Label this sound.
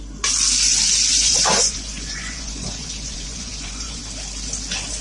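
frying food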